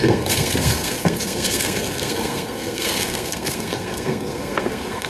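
Soft, uneven scraping and scrabbling of a hand digging in dry, cracked mud, with two short sharp knocks near the end.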